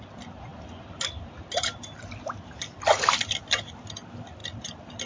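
Shallow floodwater sloshing and splashing as a rake handle is worked against a clogged storm drain grate under the water, with scattered small clicks and drips. The loudest splashing comes about two and a half seconds in.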